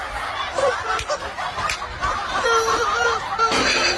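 Rubber duck squeeze toys on the players' feet, squeaking as they are stepped on: a rapid string of short honking squeaks, thickest in the second half, with two sharp clicks about a second and two seconds in.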